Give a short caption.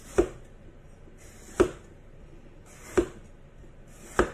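Chinese cleaver slicing bitter gourd on a bamboo cutting board.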